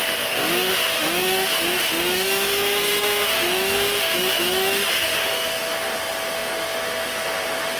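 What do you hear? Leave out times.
Several two-stroke engines, chainsaws among them, running together at idle.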